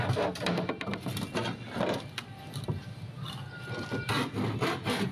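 Handsaw cutting timber with quick, even back-and-forth strokes. The sawing stops about half a second in and starts again near the end.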